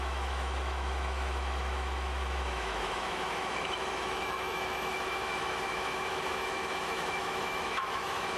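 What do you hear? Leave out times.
Heavy diesel paving machinery running steadily: an Aztec SB-2500 material transfer vehicle feeding a CAT 1055D asphalt paver as it lays base mix, a steady engine hum with several steady mechanical tones.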